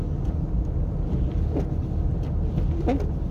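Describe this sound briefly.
Steady low road rumble and tyre noise inside a moving car's cabin, the car driving on wet pavement.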